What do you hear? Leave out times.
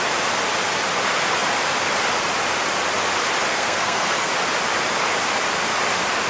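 Whitewater rushing down a concrete dam spillway, a steady, unbroken rush of water.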